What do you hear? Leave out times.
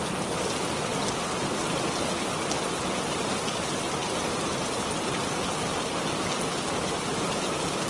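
Steady rain falling, with faint scattered ticks of drops landing close by.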